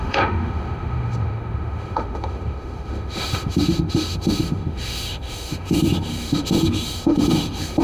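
A cloth rag rubbed back and forth over the board of a wooden tortilla press, in a run of uneven strokes starting about three and a half seconds in. A sharp knock comes near the start, with a lighter tap a couple of seconds later.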